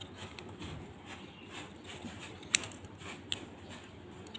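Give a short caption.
Small scissors snipping thin paper, quiet cuts with a few sharper clicks of the blades.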